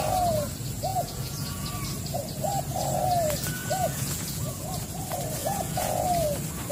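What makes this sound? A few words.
dove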